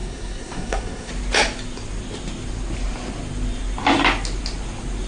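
Small hard plastic parts being handled: a few light clicks and knocks, one sharper click a little under one and a half seconds in, and a short scrape about three and a half seconds in.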